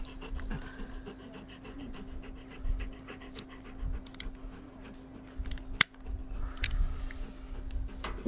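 Automatic wire stripper working on a navigation-light cable: small clicks and a sharp snap about five and a half seconds in, over a steady low hum.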